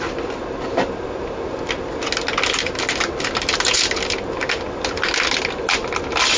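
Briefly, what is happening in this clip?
Clicks, rattles and scrapes of plastic parts being handled as an ink cartridge is changed in a large-format HP poster printer, over a steady hum.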